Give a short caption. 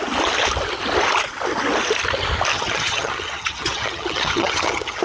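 Feet wading through shallow sea water.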